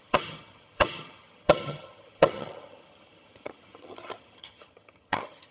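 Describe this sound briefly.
Hammering on a log-pole shed roof frame.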